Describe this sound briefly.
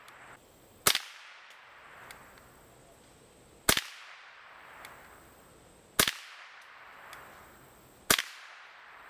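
Savage Model 64F semi-automatic .22 LR rifle firing CCI Mini Mag rounds.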